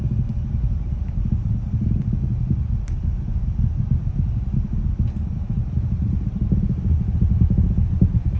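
Distant rocket launch rumbling: a steady low roar with a continuous crackle.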